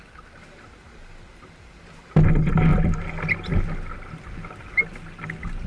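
Water rushing and splashing around a kayak on the river, coming in suddenly about two and a half seconds in after a quiet start, with a couple of sharp knocks.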